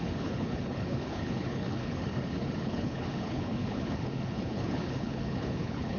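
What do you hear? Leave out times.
Steady flight-deck noise of a Boeing 737 on final approach, the rush of air and engines.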